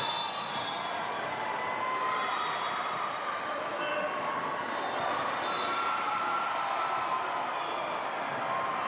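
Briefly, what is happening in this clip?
Loud, steady din of a crowded indoor volleyball gym: many voices shouting and cheering at once, with balls bouncing on the hardwood floor.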